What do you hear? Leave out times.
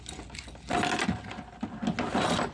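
Handling noise.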